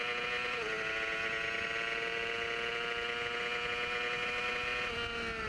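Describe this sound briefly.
Yamaha R6 sport bike's inline-four engine at racing revs on track.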